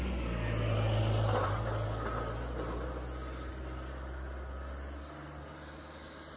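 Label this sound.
motor vehicle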